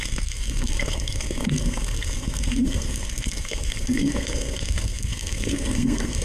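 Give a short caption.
Underwater water noise picked up by a submerged camera.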